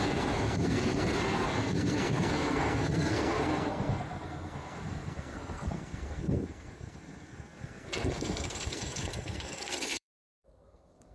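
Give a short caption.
ICE-T high-speed electric train passing at speed. A rising rush as it approaches.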